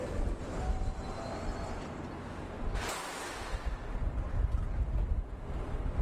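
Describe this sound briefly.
R42 subway train running through the station, its wheels clicking over rail joints with faint wheel squeal.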